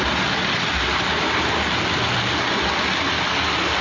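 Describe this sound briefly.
Hornby R.842 LMS Class 5 00-scale model locomotive running with a rake of coaches over sectional track: the steady noise of its motor and wheels on the rails.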